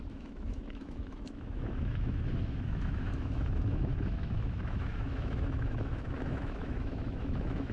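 Wind rushing over the microphone and mountain bike tyres rolling over dirt and loose stones, louder from about one and a half seconds in as the bike starts down a rocky descent.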